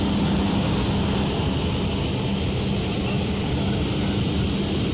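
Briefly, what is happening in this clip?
5XQS-5 gravity destoner running: a loud, steady mechanical drone with a strong low hum and an even rushing hiss of air from its blower, as the vibrating deck separates stones from black pepper.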